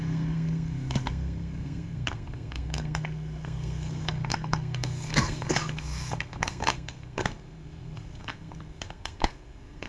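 A toddler's hands working a soft plastic pack of baby wet wipes: crinkling of the plastic wrapper and a run of short, sharp clicks and taps from the flip-top lid, busiest around the middle.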